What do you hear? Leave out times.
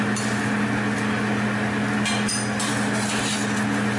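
Steady low hum of the restaurant's ventilation over the hibachi grill, with scattered light clinks of dishes and cutlery.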